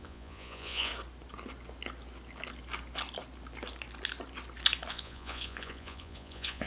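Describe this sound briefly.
Close-miked chewing of spicy stir-fried octopus (nakji bokkeum) with noodles: a steady run of irregular wet mouth clicks and smacks.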